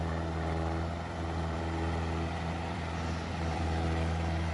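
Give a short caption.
Diesel tractor engine working hard while hauling a heavily loaded trolley, running steadily.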